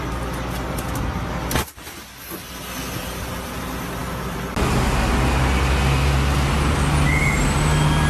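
Road and engine noise inside a moving car on a wet road: a steady rushing noise over a constant low hum, loud and unchanging through the second half. Before it is a different noisy stretch with a sharp knock about one and a half seconds in.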